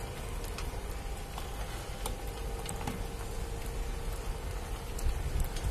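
Metal honeycomb (flat wire) conveyor belt running: a steady rattling hiss from the links, scattered light clicks and a faint steady hum underneath.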